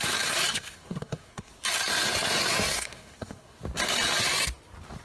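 Transfer shovel scooping and scraping snow, three strokes: the blade crunches through the snow about a second apart, each stroke lasting a second or less.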